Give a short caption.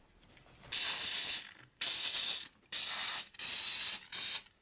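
Handheld steam cleaner hissing in about ten short, sharp-edged blasts with brief silent gaps, steaming grime out of the nooks of a motorcycle rear wheel.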